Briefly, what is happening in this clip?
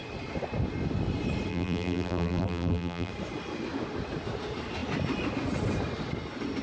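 Enclosed autorack freight cars rolling past at trackside: a steady rumble of steel wheels on rail with irregular clacks over the rail joints, and faint high-pitched squeals now and then.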